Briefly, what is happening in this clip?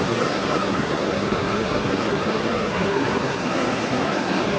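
Industrial exhaust fan running steadily: an even rushing noise with a few faint steady tones humming in it.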